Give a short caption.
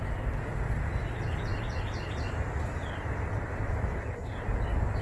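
Outdoor ambience.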